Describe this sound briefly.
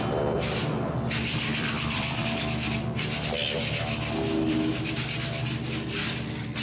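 Sandpaper rubbed by hand over black painted lettering on a rough concrete wall, scuffing the paint. The rapid back-and-forth scraping comes in runs with brief pauses between them.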